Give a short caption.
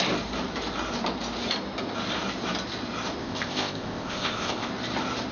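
Automatic walnut-cake baking machine running, its hinged cast-iron mould plates clicking and clanking over and over as they move along the conveyor, over a steady machine hum.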